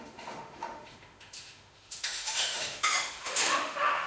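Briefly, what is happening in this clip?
Metallic clanks and rattling from a 1904 Moore cast-iron coin-operated talking scale being worked.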